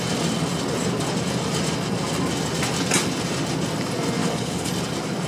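Steady low rumble of a ferry's engines and hull running through the water, with one sharp click about two and a half seconds in.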